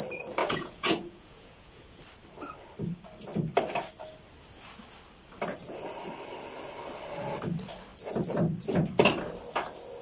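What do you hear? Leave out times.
Uzor-N1 cold-forging machine bending a steel bar around its scroll die, the metal giving a high-pitched squeal as it is worked, in two long squeals with short chirps and clunks between them.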